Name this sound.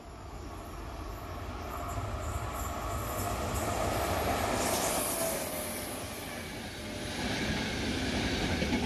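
train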